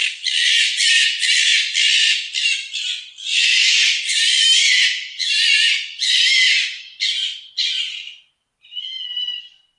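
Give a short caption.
Red fox giving its mating-season scream.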